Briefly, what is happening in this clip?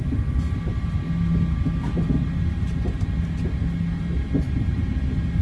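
Passenger train running, heard from inside the carriage: a steady low rumble.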